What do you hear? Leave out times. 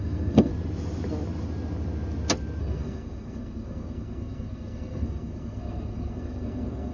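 A 1995 Chevy Silverado's 5.7-litre TBI V8 idling steadily, heard from inside the cab.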